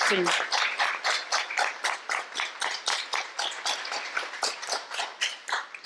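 Audience applauding, the claps thinning out and dying away toward the end.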